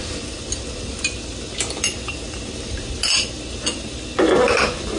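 Stainless steel slotted spoon clinking against the sides of a cooking pot as soup is stirred. A few scattered sharp clinks, the loudest a little past the middle, then a quicker run of stirring and clinking near the end.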